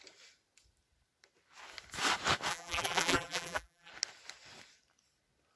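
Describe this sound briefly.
Dry brush crackling and snapping.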